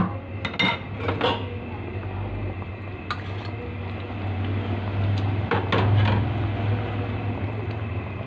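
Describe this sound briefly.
Cooking utensil knocking against a metal wok of simmering stew.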